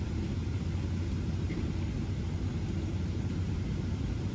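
Steady low rumble of a Boeing 777-300's engines and airflow heard from inside the passenger cabin on final approach.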